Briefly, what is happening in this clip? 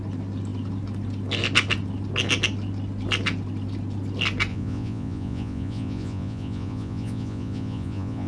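Senegal parrot chick making short bursts of feeding noises as it takes thick hand-rearing formula from a pipette: about six brief clusters of quick squeaky clicks, with a longer pause before the last one.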